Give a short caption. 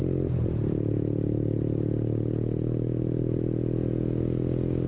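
Yamaha MT-15's single-cylinder engine breathing through an aftermarket Akrapovic exhaust while riding, heard from the rider's seat. The engine note rises and falls repeatedly with throttle changes and gear shifts, with short drops in pitch between pulls.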